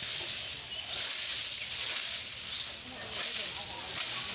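Dried mustard plants beaten by hand against a wooden plank to thresh out the seed: four sharp strikes roughly a second apart, each with a rustling swish of the stalks.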